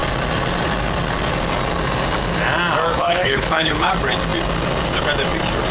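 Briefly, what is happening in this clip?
Steady flight-deck noise in a Boeing 777 cockpit.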